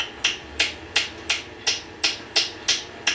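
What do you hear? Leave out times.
Pet talking bird giving two short high chirps.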